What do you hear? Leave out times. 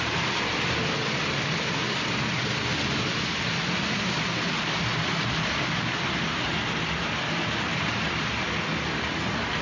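OO gauge model train running on the layout's track, a steady rolling noise of wheels on rail with the motor's hum.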